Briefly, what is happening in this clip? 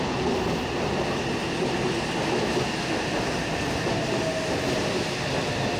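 Out-of-service electric multiple-unit train approaching over the points and running in along the platform.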